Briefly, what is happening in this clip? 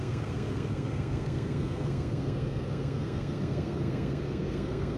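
Train passing at close range.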